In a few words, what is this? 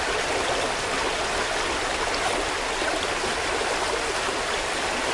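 river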